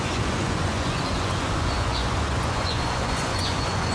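Outdoor garden ambience: a steady low rumble, with a few faint, short, high bird chirps in the second half.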